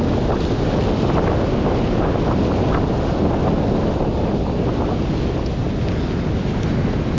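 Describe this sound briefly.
Steady, loud wind buffeting the camera microphone as a skier moves downhill on a selfie-stick camera.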